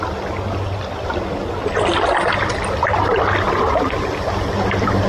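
River water running past a wading angler, with a run of irregular splashes and handling noises from about two seconds in as a hooked smallmouth bass is brought to hand.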